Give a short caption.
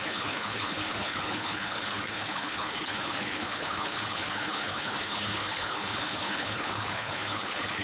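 Steady sizzling hiss of a spinach, potato and shrimp dish cooking in the pan, with a low, even hum underneath.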